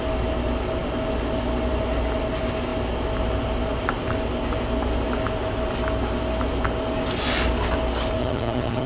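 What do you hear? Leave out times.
A steady machine hum with a constant mid-pitched tone, the room's background. Over it come a few faint clicks and scrapes from a hand screwdriver turning tiny Phillips screws into a 3D-printed plastic panel.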